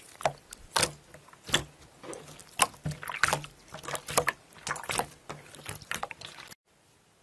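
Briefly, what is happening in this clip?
Clear slime pressed and kneaded by hand, giving a dense, irregular run of wet squelching pops and clicks.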